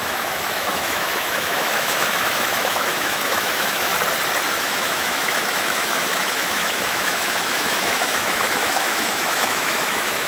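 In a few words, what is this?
stream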